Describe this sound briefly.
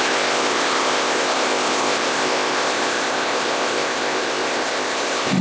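River in flood spate.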